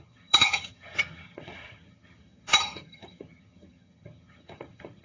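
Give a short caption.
A metal spoon clinking against a glass bowl and baking dish as boiled fusilli pasta is scooped out and spread, in irregular sharp clinks, a handful of them louder.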